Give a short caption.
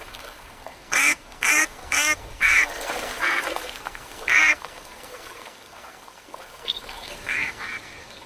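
Ducks quacking in an artificial lake soundscape assembled from several field recordings: scattered calls.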